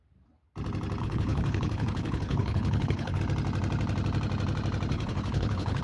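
Small fishing boat's inboard engine running under way with a rapid, even firing beat. It cuts in suddenly about half a second in.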